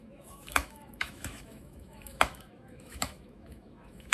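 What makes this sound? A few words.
spoon on pot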